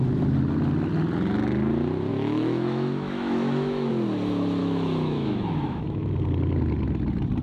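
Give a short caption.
Lifted Chevrolet Silverado pickup's engine revving up and falling back again and again as the truck spins its tyres in a burnout and donuts on wet pavement.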